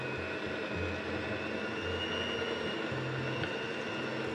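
Electric mixer running steadily with a motor whine, beating butter, vegetable oil and sugar together into a creamy mixture.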